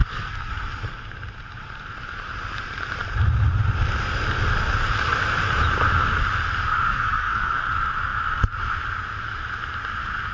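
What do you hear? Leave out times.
Wind rushing over a skydiver's helmet-mounted camera, with a steady whistle over a low rumble.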